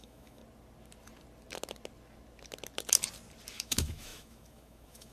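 Orange-handled hand crimping and stripping tool squeezed on a speaker wire and its copper ring terminal: a handful of short clicks and crunches, clustered about one and a half, two and a half and three and a half seconds in.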